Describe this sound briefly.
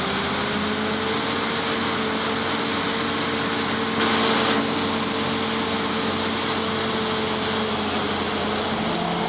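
Crane-hung vibratory pile hammer running steadily, a constant mechanical hum with a steady whine, as it sinks steel piles into the ground.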